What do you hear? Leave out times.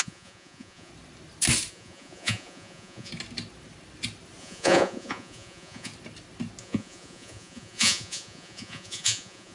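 Irregular sharp clicks, taps and light scrapes of small hand tools, a plastic pry tool and metal tweezers and pliers, working against the cells and nickel strips of an opened DeWalt FlexVolt battery pack.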